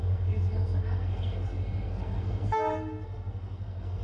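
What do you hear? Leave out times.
Passenger train pulling into the station alongside the platform: the heavy low rumble of the locomotive and coaches rolling past.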